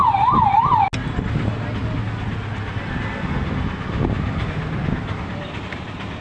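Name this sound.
siren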